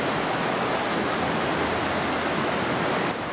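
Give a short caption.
Fast mountain river rushing over rocks in whitewater, a steady, even roar.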